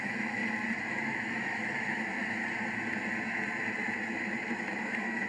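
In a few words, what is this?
crowd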